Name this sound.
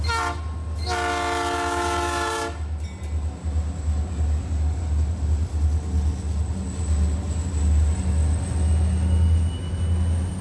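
freight train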